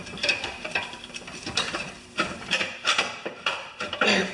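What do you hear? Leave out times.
Irregular metallic clicks, taps and scrapes of a spring-hook tool and steel spring against the mower's transmission and frame, as the spring is worked over its hook under strain.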